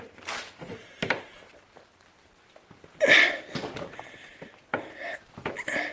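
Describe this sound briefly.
Irregular knocks, scrapes and short squeaks as a metal hinge pin is forced by hand through the tight slots of a plastic grass catcher cover's hinge.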